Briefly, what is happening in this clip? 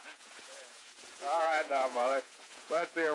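A person laughing hard on a 1942 home-recorded acetate disc, high-pitched giggling in four long bouts of rapid 'ha-ha' pulses. The recording is thin.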